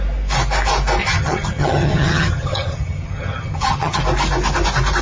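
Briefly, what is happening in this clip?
Knife blade sawing across the rough, sandpaper-like skin of a dogfish behind the head: runs of faint rasping, scratchy strokes.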